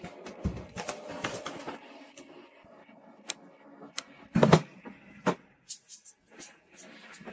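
Scattered light clicks and knocks, with one heavier thump just before four and a half seconds in, the loudest sound, and a quick run of small high clicks near the end.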